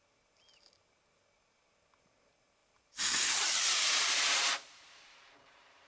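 Model rocket motor igniting about three seconds in and burning with a loud hiss for about a second and a half, then cutting off abruptly, leaving a faint fading hiss.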